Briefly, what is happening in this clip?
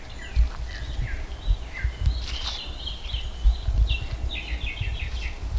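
Wild songbirds chirping and singing in woodland: short high notes and quick trilled series from several birds, overlapping, over a low uneven rumble.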